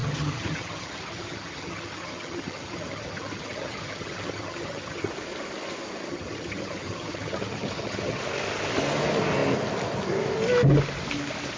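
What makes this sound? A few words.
water hammer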